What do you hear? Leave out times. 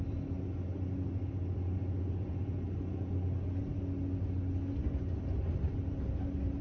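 Caterpillar 320C excavator's diesel engine running steadily while the machine digs, heard from the operator's cab.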